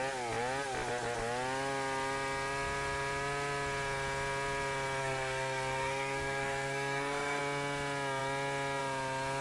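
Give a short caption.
Stihl 070 two-stroke chainsaw ripping a log lengthwise into planks.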